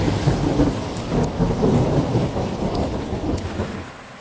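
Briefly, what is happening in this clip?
Thunder rumbling, loud and rolling with a hiss over it.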